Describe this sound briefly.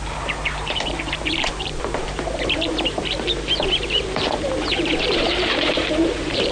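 Small birds chirping in short, scattered calls.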